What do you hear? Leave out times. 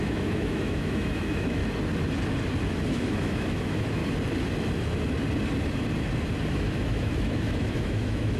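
Norfolk Southern double-stack intermodal train's container cars rolling past at close range: a steady, loud rumble of steel wheels on rail that holds even throughout.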